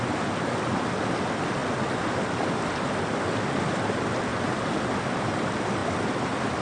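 Rain-swollen creek pouring over a stepped cascade of small rock ledges: a loud, steady rush of water.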